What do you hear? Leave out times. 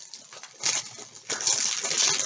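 Crinkling plastic bags and the light rattle of small resin diamond-painting drills in their bags as they are rummaged through by gloved hands.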